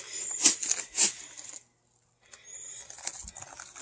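Footsteps on gravel: three steps about half a second apart, a short pause, then more shuffling steps near the end.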